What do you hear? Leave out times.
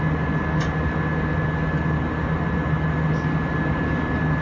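Cabin noise of an Airbus A320 with IAE V2500 turbofans, heard over the wing while climbing out: a steady drone of engine and rushing air with a thin, steady high whine above it.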